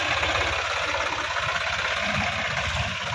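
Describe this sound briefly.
Sonalika DI-50 RX tractor's diesel engine running steadily.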